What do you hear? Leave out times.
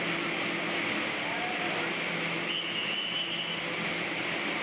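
Steady hum and rushing of the air-supported dome's blower fans, a constant mechanical drone with a few held low tones.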